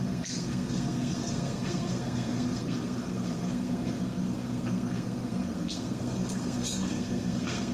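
Eating sounds: a fork scraping and tapping on a plate of chopped salad, giving a few sharp clicks, with soft wet chewing, over a steady low hum.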